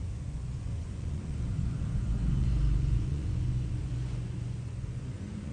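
Low background rumble that swells about halfway through, then eases.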